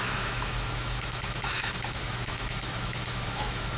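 Computer keyboard typing in two short quick runs of key clicks, a little after a second in and again around three seconds, over a low steady hum.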